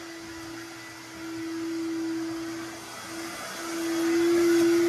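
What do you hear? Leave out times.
Vacuum cleaner running steadily, its hose sucking loose rust and debris out of the water jacket ports of a Triumph TR6 engine block.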